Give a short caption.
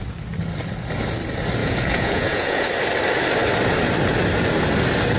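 Traxxas TRX-4 RC crawler's electric motor and geared drivetrain running, growing louder as the truck comes through a pipe culvert toward the microphone.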